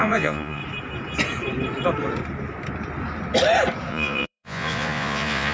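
Outdoor background noise with a few brief voices, broken by a sudden cut. After the cut comes steady city road traffic noise, with something passing close by.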